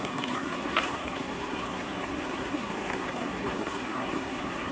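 Shallow stream trickling over stones: a faint, steady water rush, with one sharp tick about a second in.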